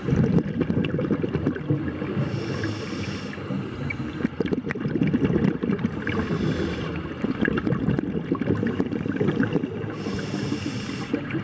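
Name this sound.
scuba regulator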